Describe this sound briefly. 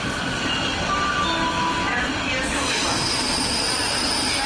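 Sofia Metro train heard from inside the car while running between stations: a steady rumble of wheels on the rails under a whine from the motors.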